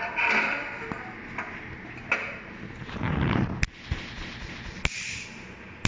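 A dark test sheet rustles as it is handled, then the picosecond laser handpiece fires onto it: sharp snaps about a second apart near the end, each with a brief hiss, as the pulses mark the sheet.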